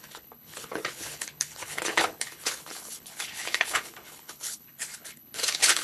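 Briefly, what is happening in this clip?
Large, grungy handmade paper pages of a junk journal being turned by hand one after another: repeated brief paper rustles and crinkles at an uneven pace.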